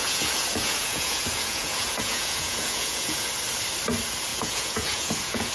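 Spice masala sizzling in a stainless steel frying pan as freshly added yogurt is stirred in with a wooden spatula, which scrapes and taps the pan now and then, the loudest tap about three and a half seconds in.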